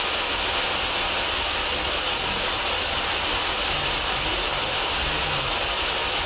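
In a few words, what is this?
room tone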